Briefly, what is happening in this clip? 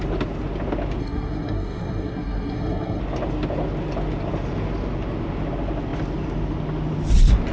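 Semi-truck engine running with a steady low rumble.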